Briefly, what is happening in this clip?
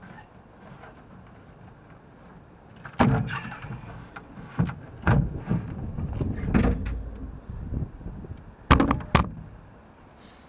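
Handling of a boat's deck storage compartment: plastic and fiberglass knocking, clicking and scraping as the liner tub is worked loose and lifted out.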